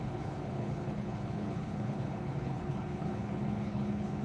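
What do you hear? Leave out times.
Inside an MTR M-train carriage.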